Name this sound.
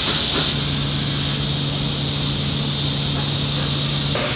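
planer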